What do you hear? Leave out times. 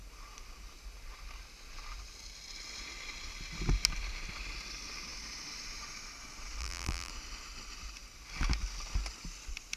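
Skis hissing and scraping as they glide over the snow, the hiss swelling at times.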